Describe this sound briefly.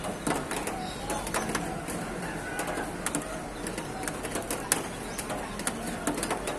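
Birds calling over one another, with doves cooing among them.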